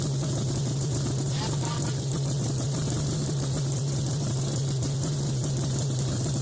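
A 2019 Arctic Cat Alpha One snowmobile's 800 two-stroke twin idling steadily at about 2,000 rpm, settling slightly from 2,100. It has an aftermarket exhaust can, and it sounds gnarly.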